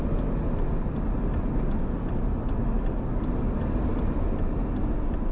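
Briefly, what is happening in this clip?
Steady engine and tyre rumble from inside a moving car's cabin.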